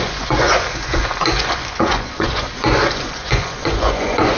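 Wooden spatula stirring chopped tomatoes and onions in a stainless steel frying pan, scraping and knocking against the pan about twice a second, over a faint sizzle of the food frying.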